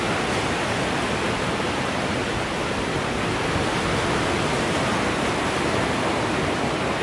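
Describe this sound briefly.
Sea surf washing onto the shore.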